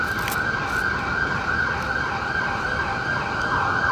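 Emergency vehicle siren in a fast yelp, its pitch sweeping up and down several times a second, over a steady hum of city traffic.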